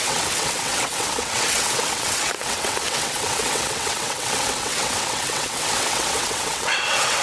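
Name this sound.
noise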